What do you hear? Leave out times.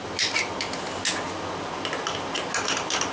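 Hands handling small PVC fittings and PVC primer and cement cans on cardboard: scattered clicks and taps.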